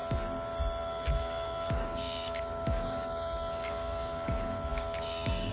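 Handheld airbrush's small electric compressor motor running with a steady hum while spraying nail paint, with soft low knocks every half second or so.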